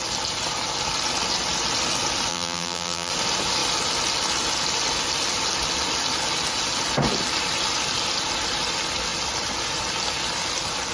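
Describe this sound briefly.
Vegetables and soy sauce sizzling steadily in a frying pan while being stirred.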